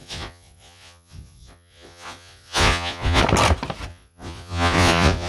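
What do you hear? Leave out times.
Brown paper bag rustling and crinkling as a hand rummages inside it.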